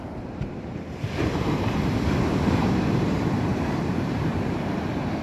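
Ocean surf: a steady wash of waves, with a wave breaking about one and a half seconds in and its rush of water slowly fading.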